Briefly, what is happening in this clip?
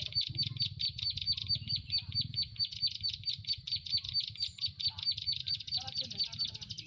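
Plain prinia (prenjak sawah) chattering call.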